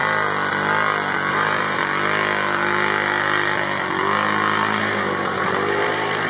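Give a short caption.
Kawasaki 750 ATV engine held at high revs, its pitch wavering as the quad churns through deep mud.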